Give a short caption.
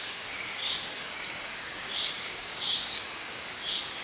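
Woodland songbirds.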